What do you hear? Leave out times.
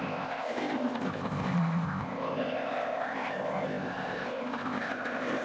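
Race cars at speed one after another, their engine notes overlapping and falling in pitch again and again as each car goes by.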